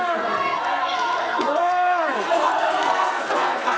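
A group of young women laughing and squealing over one another in excited chatter, voices sliding up and down in pitch.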